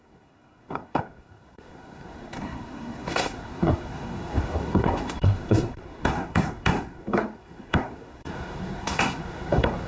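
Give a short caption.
A wooden mallet knocks on a pine cabinet door frame in a series of sharp taps.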